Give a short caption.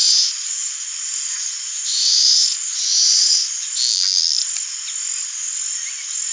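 Wild animal chorus.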